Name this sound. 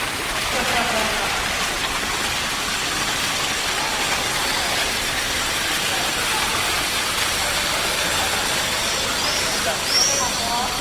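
street ambience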